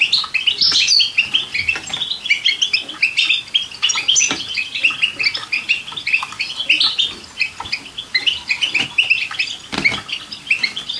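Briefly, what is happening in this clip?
A group of European goldfinches twittering and chirping together in a dense, unbroken chatter of quick high notes and trills.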